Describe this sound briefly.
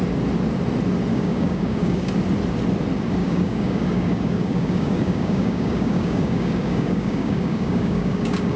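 Steady cabin noise inside an Airbus A320-214 descending on approach: the hum of its CFM56 engines and the rush of air over the airframe, with a faint steady tone running through it.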